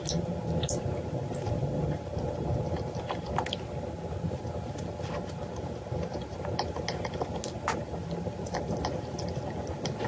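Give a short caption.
Close-up chewing and crunching of a crispy croquant choux cream puff.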